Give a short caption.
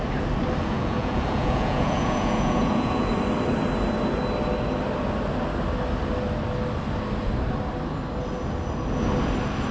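Steady traffic noise on a busy city street, with red double-decker buses on the road.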